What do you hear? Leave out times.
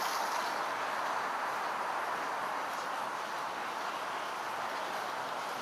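City street traffic noise.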